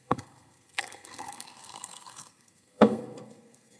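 A drink poured into a glass for about a second and a half, the pitch rising as the glass fills, after a light knock. Then comes a heavier thud as the bottle is set down, and a glass clinks with a short ring near the end.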